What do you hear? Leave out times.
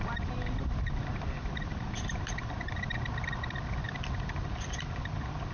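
A battery-powered spinning-wing dove decoy running, a faint steady whir with light irregular ticks, over a low wind rumble on the microphone.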